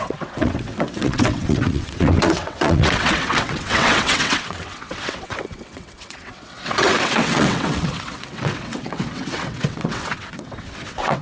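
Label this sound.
small engine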